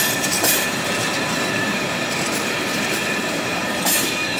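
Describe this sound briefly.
Passenger train of České dráhy coaches rolling past: a steady rumble of wheels on rail with many sharp clacks as the wheels cross rail joints, and a faint high wheel squeal.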